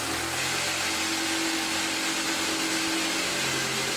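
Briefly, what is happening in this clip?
Jigsaw running with its blade cutting into a plywood board, a loud steady buzz whose pitch shifts slightly a couple of times.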